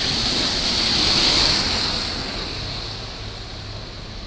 Sound effects > Vehicles
tampere bus11
bus passing by near Tampere city center